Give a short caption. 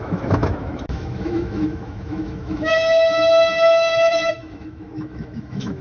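Narrow-gauge steam train running, heard from the coach, with wheels clicking irregularly over the rail joints.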